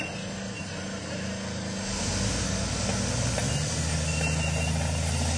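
Tracked armoured vehicle driving, its engine running heavy and low, picking up in revs and loudness about one and a half seconds in as it moves away from the flattened car.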